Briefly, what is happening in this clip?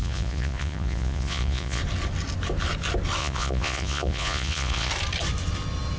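Fillet knife scraping and slicing along a rockfish fillet on a cutting board, a quick run of rasping strokes with a few sharp knocks of the blade on the board, over a steady low rumble.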